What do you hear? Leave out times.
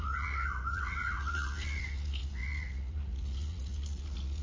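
Water running from a garden hose, over a steady low hum.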